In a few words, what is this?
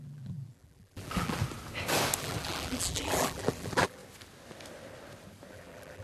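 rifle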